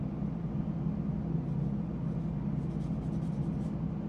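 Nail file rubbed back and forth over a small plastic model-kit part, smoothing a nub mark: a quick run of faint scratching strokes in the second half. A steady low hum runs underneath.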